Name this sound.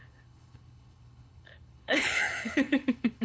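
laughter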